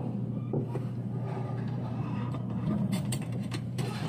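A few faint clinks of a steel spoon against a small glass bowl as flour is mixed with water into a batter, over a steady low hum.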